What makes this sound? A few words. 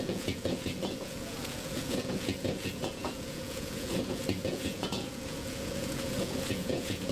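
wok frying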